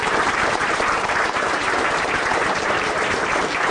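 An audience applauding, many people clapping steadily.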